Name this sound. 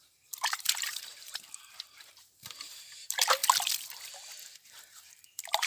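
water splashing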